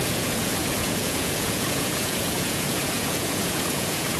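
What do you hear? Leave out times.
Small waterfall splashing onto rocks, with water running over the stones below.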